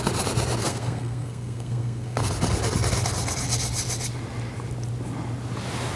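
Paintbrush scrubbing quick, scratchy strokes of paint onto a stretched canvas: a spell of strokes, a pause of about a second and a half, then a longer spell, with fainter strokes near the end. A steady low hum runs underneath.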